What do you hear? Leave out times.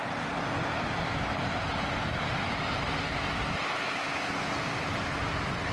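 Outdoor background noise.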